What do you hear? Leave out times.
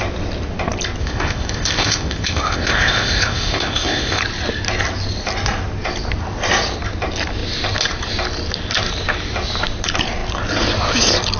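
Close-up eating sounds: chewing rice, boiled egg and meat curry eaten by hand, with many short wet mouth clicks and smacks.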